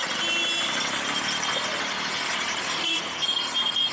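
Samosas deep-frying in a kadhai of hot oil, a steady dense sizzle.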